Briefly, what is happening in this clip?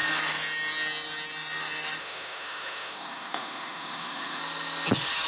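Table saw running with a steady motor hum, its blade ripping through wood blocks pass after pass.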